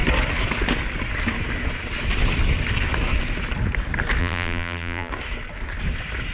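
Mountain bike riding over rooty, rocky singletrack: a steady wind rumble on the camera microphone, with tyre noise and scattered clicks and rattles from the bike.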